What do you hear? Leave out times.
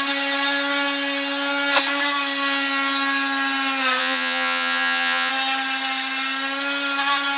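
Dremel Trio rotary tool cutting through a wooden board, its motor giving a steady high whine.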